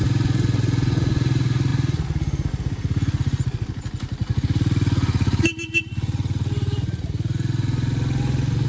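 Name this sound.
motorcycle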